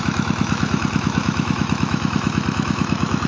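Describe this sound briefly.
Stationary flywheel engine running steadily with an even, rapid beat, driving the pump that lifts water from a tubewell.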